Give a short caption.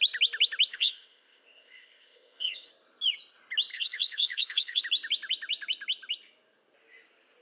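Northern cardinal singing: six phrases with short pauses between, each opening with a few quick slurred notes and running into a fast trill of rapidly repeated notes.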